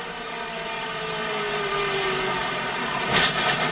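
NASCAR Cup car's V8 engine, heard from inside the cockpit, running with a steady note that falls slowly in pitch as the car slows. About three seconds in, a loud harsh crunch of impact as the car piles into the wreck.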